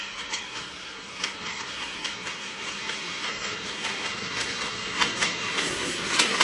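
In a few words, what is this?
subway train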